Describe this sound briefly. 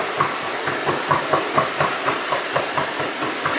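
Chef's knife chopping hard-boiled egg on a wooden cutting board: a couple of soft taps.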